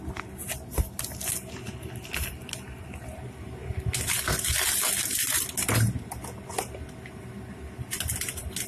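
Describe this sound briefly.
Plastic food package being handled, crinkled and torn open by hand.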